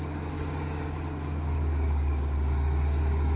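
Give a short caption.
Hydraulic excavator's diesel engine working.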